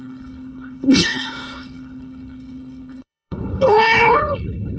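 Domestic cats meowing twice: a short, harsh meow about a second in, then, after a brief break, a clearer, longer meow that wavers in pitch about four seconds in.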